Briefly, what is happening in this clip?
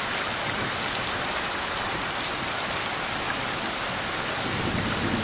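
Steady rain falling on hard ground, an even hiss with scattered drop ticks.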